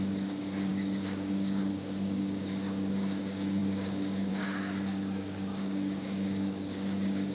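Spray-foam gun hissing steadily as polyurethane foam insulation is sprayed into a spa cabinet, over a continuous two-tone hum from the foam rig's machinery; the hiss swells briefly about four and a half seconds in.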